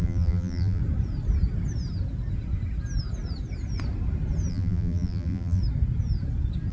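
Wind rumbling on the microphone by a river at dawn, with small birds repeating short, high chirps that fall in pitch, about two a second. A faint click comes about three and a half seconds in.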